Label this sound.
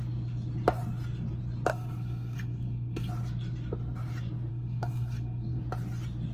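kitchen utensils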